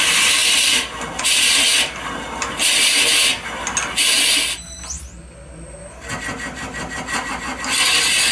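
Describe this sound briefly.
Forstner bit in a tailstock drill chuck boring into spinning chokecherry end grain on a wood lathe, hollowing out a goblet's cup.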